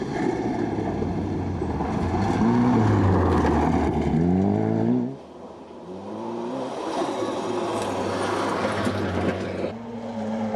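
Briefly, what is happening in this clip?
Historic rally cars at race pace on a gravel stage, passed one after another: engines revving up and dropping through gear changes, with tyres and spraying gravel hissing. It opens with a BMW 2002 and ends with a Lancia 037's supercharged four-cylinder.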